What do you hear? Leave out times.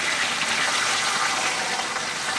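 Bacon frying in a pan over a wood fire: a steady sizzle, strong and high, full of small pops and crackles, swelling and easing a couple of times.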